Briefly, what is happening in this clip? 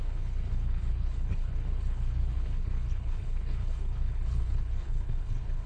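Boat engine running, a low, steady rumble at a constant level.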